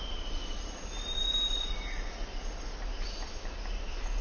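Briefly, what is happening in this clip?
Birds calling over a steady background hiss.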